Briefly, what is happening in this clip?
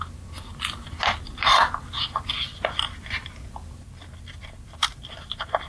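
Black origami paper being folded and tucked by hand into a cube unit.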